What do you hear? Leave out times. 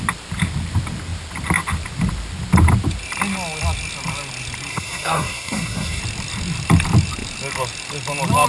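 Water slapping against the hull of a small flats boat, with irregular low thuds and knocks on the deck.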